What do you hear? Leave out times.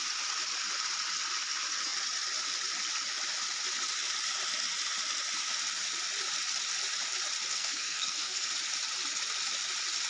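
Shallow rocky stream pouring over stones in a small cascade: a steady rush of water.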